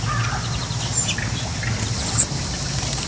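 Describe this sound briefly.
Shallow water trickling steadily over pebbles, with a low steady hum underneath.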